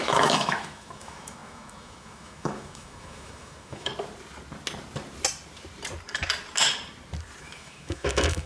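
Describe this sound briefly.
A hard disk drive knocks and clatters against a steel press frame as it is set in place.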